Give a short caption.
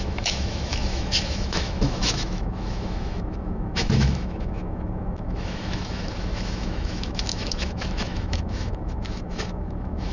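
A trowel scraping and clacking against the side of a basin of wet cement mortar.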